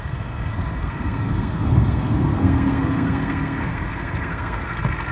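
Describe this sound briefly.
A motor vehicle's engine rumbling steadily.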